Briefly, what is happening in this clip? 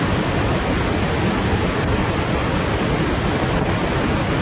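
Steady rush of airflow over a microphone mounted on the outside of a light-sport aircraft in flight, an even hiss-like roar with no clear engine or propeller tone standing out.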